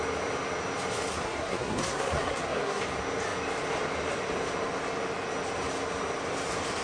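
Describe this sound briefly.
R68 subway car heard from inside the car while running at steady speed: a loud, even rumble of wheels on rail with a constant hum, and a few clicks over the track.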